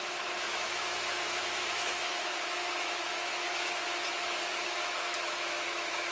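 Mitsubishi 4x4's engine running at low speed as it crawls over rocks: a steady drone with a constant whine, and a low rumble that swells for about a second and a half near the start.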